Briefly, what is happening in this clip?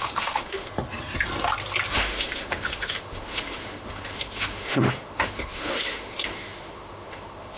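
Water poured in short spells from a jug into a cast-iron Dutch oven of stew, splashing and trickling, to make the stew saucier. Between pours a wooden spoon stirs through the chunks.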